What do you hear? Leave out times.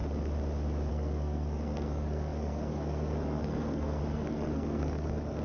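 de Havilland Tiger Moth's Gipsy Major four-cylinder engine and propeller running at low power.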